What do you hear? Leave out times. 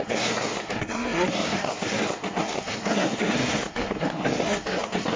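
Fireworks and firecrackers going off across a city, many at once: a dense, continuous crackle of overlapping bangs with no gaps between explosions.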